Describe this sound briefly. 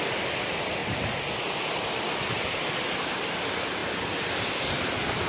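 Rushing water of a creek and small cascade: a steady, even hiss.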